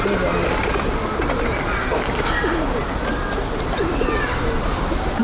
Mostiček nad Kornom, Nova Gorica, Slovenija - Pogovor ob pticah
Two older folks talking about the birds surrounding them.